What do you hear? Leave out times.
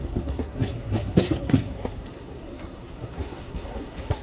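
Indian Railways passenger coach running along the track, heard from its open doorway. There is a steady rumble of wheels on rail.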